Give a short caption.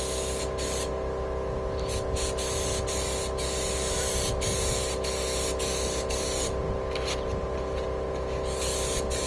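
Air-fed HVLP paint spray gun hissing as it sprays black acrylic enamel onto steel wheels.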